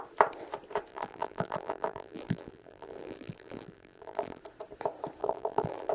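Small screwdriver working the tiny screws of a baitcasting reel's side plate, with the reel handled on the bench: a quick, irregular run of light clicks and scrapes, thinning out briefly partway through.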